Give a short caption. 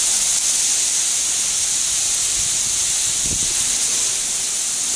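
Heavy rain falling in a steady, even hiss.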